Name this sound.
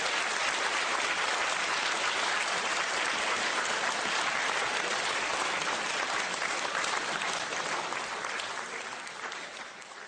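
applause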